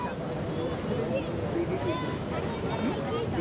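Crowd chatter: many voices talking at once over a steady rush of floodwater pouring through the barrage gates.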